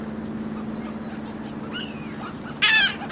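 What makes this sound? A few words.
gull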